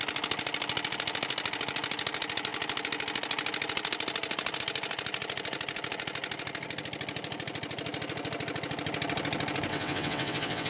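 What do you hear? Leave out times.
Boat engine running steadily under way, a rapid, even pulsing.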